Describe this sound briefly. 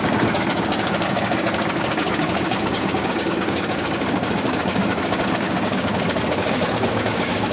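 Single-cylinder diesel engine of a drum concrete mixer running steadily and loudly, driving the mixer through a belt pulley and chain, with a few short sharp knocks now and then.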